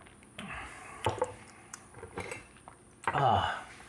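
A small porcelain tea cup set down on a wooden tea tray: a sharp click about a second in, then a few lighter taps of ceramic. Near the end a man gives a short, falling vocal sound, like an appreciative "mm".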